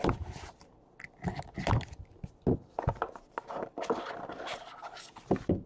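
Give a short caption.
A small cardboard trading-card box handled by hand: a string of taps, knocks and scrapes.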